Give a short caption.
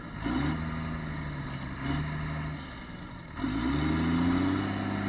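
Case IH Quadtrac tractor's diesel engine working under load, pulling a scraper through shallow water, its pitch rising and falling again and again as the throttle changes.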